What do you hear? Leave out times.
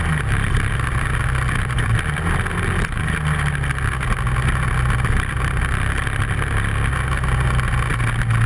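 Dual-sport motorcycle engine running while riding a dirt road.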